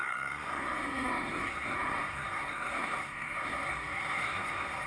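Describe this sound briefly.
Dirt bike engine running under way, the revs rising and falling with the throttle.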